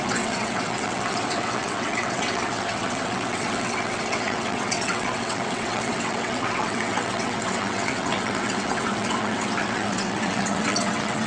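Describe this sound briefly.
Aquarium water circulation running steadily: water trickling and bubbling over a low, even pump hum.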